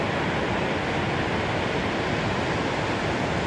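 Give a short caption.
Steady roar of ocean surf, an even wash of noise without any single wave standing out.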